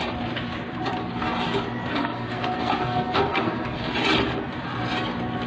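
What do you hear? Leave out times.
Metal tongs clicking and scraping against an air fryer basket while the chicken pieces are turned: a series of irregular light knocks.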